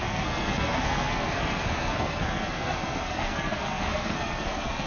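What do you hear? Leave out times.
Landslide.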